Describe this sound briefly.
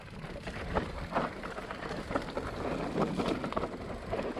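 Mountain bike riding fast down a rough trail: tyres crunching over the ground and the bike rattling and clacking, with wind rumbling on the microphone.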